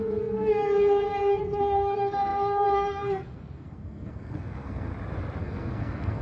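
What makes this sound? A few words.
truck horn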